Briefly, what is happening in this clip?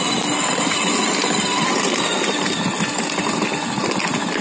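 Ride-on toy motorcycle rolling over rough, gritty asphalt: a steady run of irregular clicks and rattles from its plastic wheels and body.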